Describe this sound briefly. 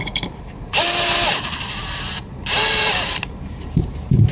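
Cordless drill-driver driving wood screws into plywood in five short bursts of motor whine.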